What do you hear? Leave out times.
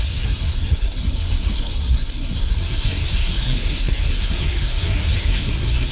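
Wind rushing and buffeting over the microphone of a riding motorcycle, with the motorcycle's engine running steadily underneath.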